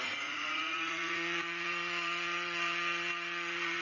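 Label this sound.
ATV engine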